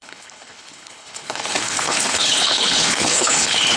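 Rain falling and dripping, a steady patter with many sharp drops, fading in over the first second and a half. A bird chirps briefly a couple of times over it around the middle.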